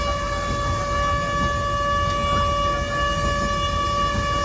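Train running, heard from on board: a low rumble under a steady high-pitched whine with overtones that holds one pitch throughout.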